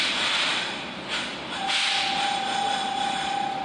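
Inside a Kobe City Subway 3000 series train: sharp air hisses from the pneumatics near the start and again about two seconds in. A steady, even whine from the Hitachi GTO traction inverter then starts and holds one pitch as the train begins to pull away.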